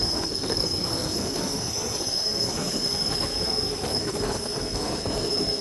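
Rhaetian Railway Bernina line train running round a tight curve, heard from on board, its wheels squealing steadily at a high pitch over the rumble of the running gear. A lower steady tone joins in about halfway through.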